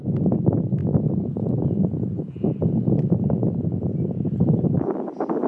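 A cloth rustling and rubbing over a solar panel's glass in a continuous, crackly scrubbing noise. A low rumble of wind on the microphone runs under it and cuts off about four and a half seconds in.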